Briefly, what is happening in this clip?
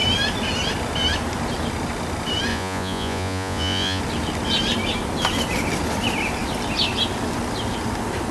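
A small songbird singing, a running series of short, high chirps and quick slurred notes.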